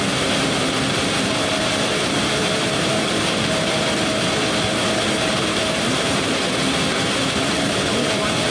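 Stream water rushing steadily over rocks into a pool, a continuous even rush.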